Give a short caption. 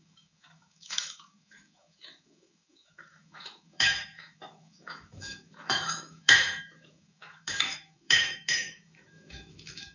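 Metal fork clinking against a plate in a dozen or so irregular sharp clicks, with quiet chewing of fried fish and mac and cheese between them. A faint steady low hum runs underneath.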